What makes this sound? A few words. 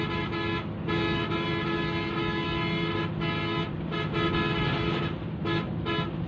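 bus horn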